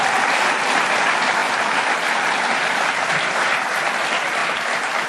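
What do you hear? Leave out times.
Audience applauding steadily.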